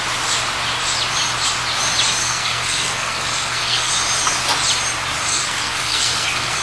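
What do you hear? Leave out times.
Birds chirping, many short high chirps scattered through, over a steady background hiss and a low steady hum.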